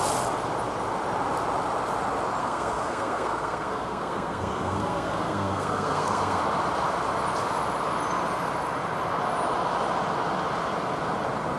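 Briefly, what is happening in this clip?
Jet engines of an Airbus A320-214 (CFM56) heard from below as the airliner climbs out overhead.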